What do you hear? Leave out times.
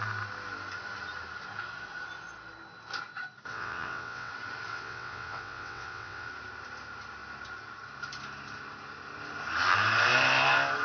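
SEAT Ibiza SC Trophy race car's engine heard from inside the cockpit.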